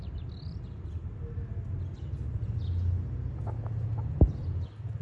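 Small birds chirping in short, rising and falling calls over a steady low rumble, with a single sharp knock near the end.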